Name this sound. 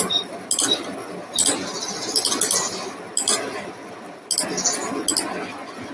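computer mouse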